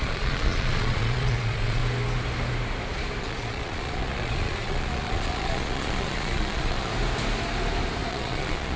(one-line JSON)
{"title": "中山區行仁里, Taipei City - In the Street", "date": "2014-01-20 14:51:00", "description": "walking In the Street, Traffic Sound, Being compiled and ready to break the market, Binaural recordings, Zoom H4n+ Soundman OKM II", "latitude": "25.07", "longitude": "121.54", "timezone": "Asia/Taipei"}